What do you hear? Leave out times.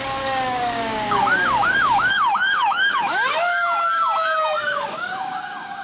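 Fire truck sirens. First a single siren wail falls slowly in pitch.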